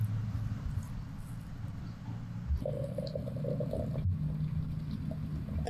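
Water running from a samovar's tap into a glass teapot of dried flowers and herbs, starting about two and a half seconds in, over a steady low rumble.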